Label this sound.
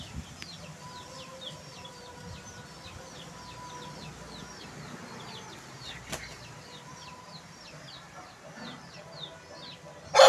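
rooster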